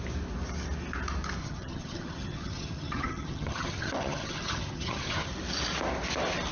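Gloved hands mixing ground pork in a plastic bowl, with a few sharp clicks and knocks against the bowl over a steady low hum.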